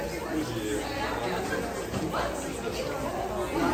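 Indistinct background chatter of several people talking in a large room.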